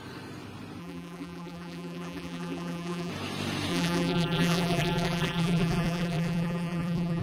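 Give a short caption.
A truck's diesel engine running as the truck passes by.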